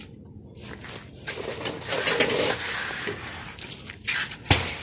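Hand trowel scraping and smoothing freshly poured wet concrete, with a couple of sharp knocks near the end.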